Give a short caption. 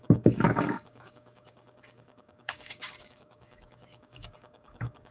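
Stacks of trading cards handled and flipped through.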